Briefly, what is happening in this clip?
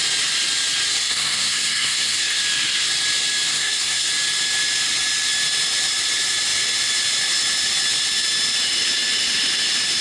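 Zip-line trolley pulleys running along the steel cable at speed: a steady loud high hiss with a faint whine that slowly rises in pitch.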